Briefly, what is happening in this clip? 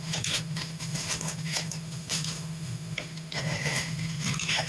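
A bar of 72% laundry soap, dried for nine months until hard and brittle, being shaved with a snap-off utility knife blade: a run of short, crisp scraping crunches as the curls come off.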